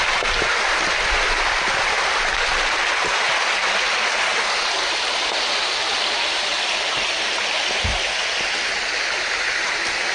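Water of a mountain stream rushing steadily, with a few faint knocks.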